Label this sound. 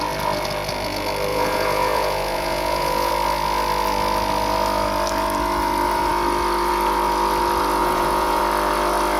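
coffee machine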